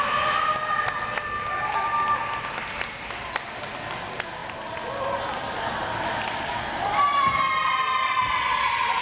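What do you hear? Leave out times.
Indoor volleyball match sounds: the ball being hit and bouncing on the hardwood floor, with players and spectators calling out and cheering, echoing around the gymnasium.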